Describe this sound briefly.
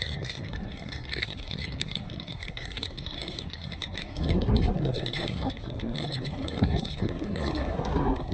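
Riding a bicycle through city traffic, heard from a camera on a moving bike: a steady low rush of wind and road noise.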